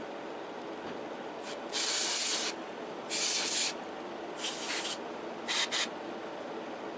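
Four short bursts of hissing noise over a faint steady background noise, the last burst broken into two quick puffs.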